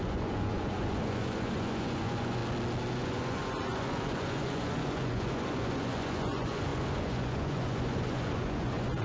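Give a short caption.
Honda CBF1000GT inline-four motorcycle on the move.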